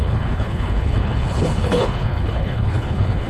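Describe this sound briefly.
City street traffic: a steady rumble of engines.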